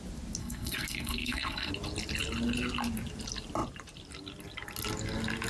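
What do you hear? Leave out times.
Brewed coffee being poured from a glass server into a ceramic mug: a soft trickling and splashing.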